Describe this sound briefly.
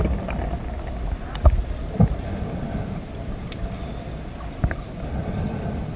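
Water sloshing around a camera held in the water while snorkelling, with a few short knocks.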